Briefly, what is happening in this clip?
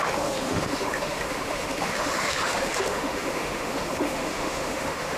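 Shallow river water running and trickling steadily.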